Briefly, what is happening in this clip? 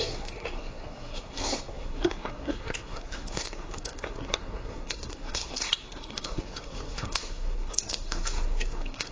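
A person eating marinated tiger prawns: wet chewing and crunching made of many small clicks.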